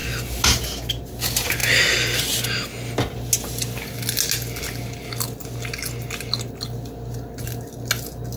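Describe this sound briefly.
Close-up chewing and biting into breaded fried chicken, with crisp crunches and wet mouth sounds scattered through.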